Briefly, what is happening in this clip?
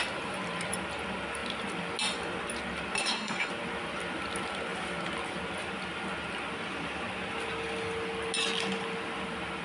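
Scattered clinks and knocks of steel utensils (a strainer spoon against steel pots and a plate) while boiled noodles are handled and rinsed, over a steady faint background hiss.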